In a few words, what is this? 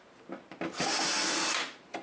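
electric screwdriver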